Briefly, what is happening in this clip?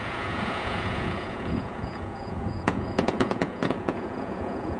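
Fireworks display.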